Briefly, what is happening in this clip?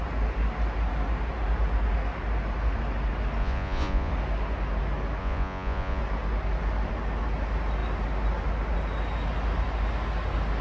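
Steady road traffic from a busy multi-lane road, cars and lorries passing, with a heavy low rumble.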